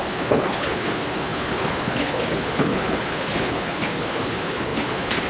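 Chalk tapping and scratching on a blackboard as characters are written, with a few faint ticks over a steady hiss of room noise.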